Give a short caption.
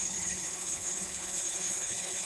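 Small quadcopter drone's motors and propellers whirring steadily in flight.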